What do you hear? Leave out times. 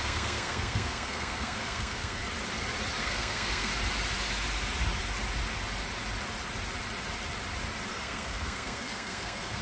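Heavy rain pouring down in a steady, dense hiss, with a low rumble underneath.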